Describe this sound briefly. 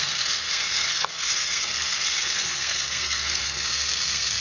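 Whole salted fish sizzling in hot oil in a nonstick frying pan.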